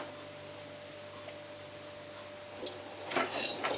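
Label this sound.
washing machine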